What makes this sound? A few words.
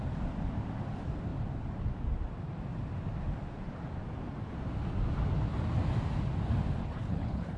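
surf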